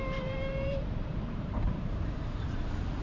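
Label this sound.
animal cry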